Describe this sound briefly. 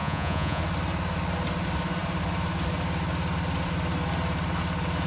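Engine of a Cormidi C85 tracked self-loading concrete mixer running steadily at a constant speed.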